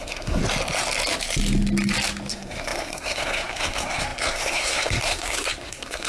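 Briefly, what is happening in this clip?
Gloved hands tearing open a cardboard hobby box of 2020 Bowman Draft Super Jumbo baseball cards and pulling out its foil-wrapped packs: steady rustling, tearing and crinkling.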